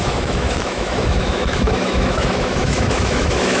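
Hot water from an electric kettle being poured into a stainless steel pot, over the low steady hum of an induction cooker running.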